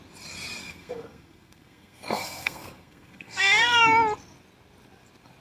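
A cat meows once, a single call of just under a second with a slightly wavering pitch, about three and a half seconds in. Faint short rustles are heard around it.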